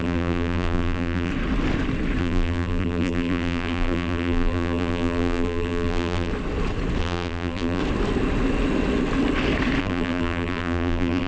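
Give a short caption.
Steady rush of wind over the microphone mixed with tyres rolling on dirt and gravel at descending speed.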